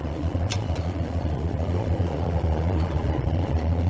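Tank engine running, a steady, heavy low rumble.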